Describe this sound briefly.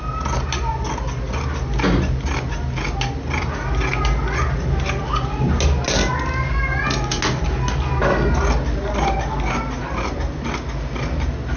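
Tailor's scissors cutting through cloth: irregular sharp snips as the blades close.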